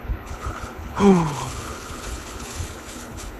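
Crinkly black tissue-paper wrapping in a shoebox rustling as it is handled and folded back, with one short falling vocal exclamation about a second in.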